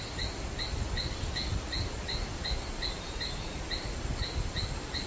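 A small night-calling creature chirping: short, high chirps repeated evenly, about three a second, over a faint low background rumble.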